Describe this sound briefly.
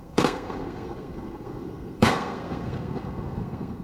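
Aerial fireworks shells bursting one after another.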